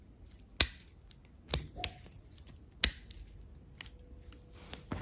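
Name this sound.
mallet on padlock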